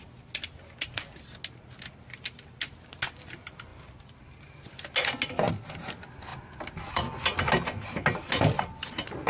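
Metal hand tools clinking and rattling with scattered sharp clicks, sparse at first and busier from about halfway: a socket extension and a torque wrench being handled and fitted together to reach a brake caliper bolt.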